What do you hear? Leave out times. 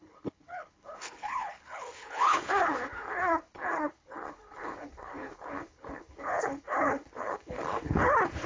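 Newborn puppies squeaking and whimpering while they nurse.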